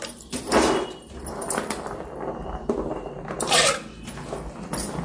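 A hand swishing water and pomegranate seeds around in a clay pot: four short splashy swishes.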